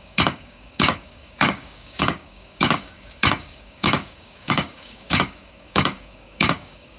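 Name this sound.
mortar and pestle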